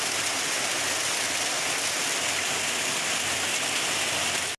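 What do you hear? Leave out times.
A few faint clicks from scissors working on the fish.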